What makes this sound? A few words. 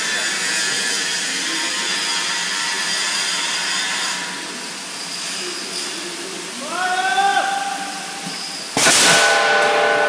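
impact hammer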